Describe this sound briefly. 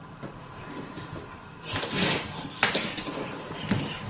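A raccoon's vocal sounds and scrabbling close to the microphone.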